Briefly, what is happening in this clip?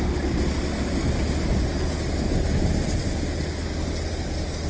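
Tractor-driven paddy thresher running steadily: a constant low engine drone under the noisy whir of the threshing machine.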